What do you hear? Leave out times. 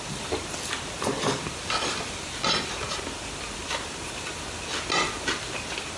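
Eating sounds of a person eating rice and sautéed mung beans by hand from a plate: scattered small clicks and smacks.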